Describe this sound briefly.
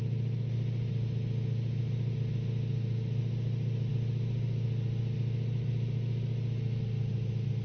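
LS3 V8 with Holley Sniper EFI in a 1978 Pontiac Trans Am, idling steadily while still cold from a cold start.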